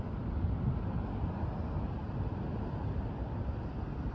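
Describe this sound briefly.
Busy city road traffic: cars, buses and trucks passing close by in a steady wash of noise.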